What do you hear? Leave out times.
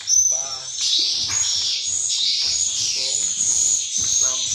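Recorded swiftlet calls played through horn tweeters.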